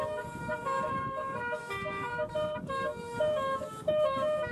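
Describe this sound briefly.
Telolet horn, a set of multi-tone electric horns, playing a quick tune of short notes, often several at once, with a low rumble of the passing vehicles underneath.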